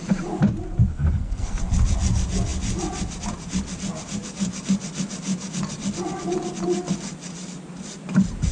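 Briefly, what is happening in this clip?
Old gasket maker being scraped off the metal gasket surface of a Yamaha Grizzly carburetor with a small hand tool, in short repeated strokes over a steady low hum.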